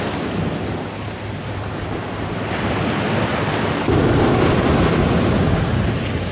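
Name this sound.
sea waves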